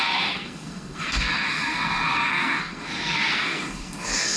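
A woman's faint, slow breathing: a few long, hissy in- and out-breaths, the longest lasting about a second and a half.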